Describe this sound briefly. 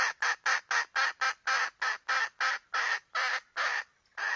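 Junglefowl hen calling.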